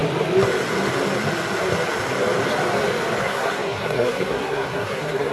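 LEGO electric motors and gear mechanisms running steadily, a continuous mechanical whir and rattle.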